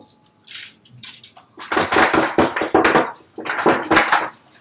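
Gloved hands rubbing dry rub into racks of baby back ribs in foil-lined pans: irregular rustling and crinkling strokes, heaviest from about two seconds in.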